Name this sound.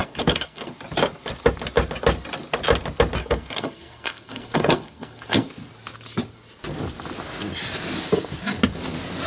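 car door handle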